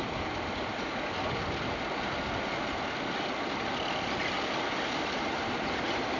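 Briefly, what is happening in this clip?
A group of EMD GP16 diesel-electric locomotives running light through a rail yard, their diesel engines running steadily. Thin wheel squeal and clacking over the rails come through.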